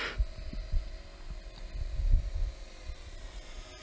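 Small GPS quadcopter (Heliway 913) flying close by, its motors and propellers giving a steady hum, with uneven low wind rumble on the microphone and a brief rush of noise just after the start.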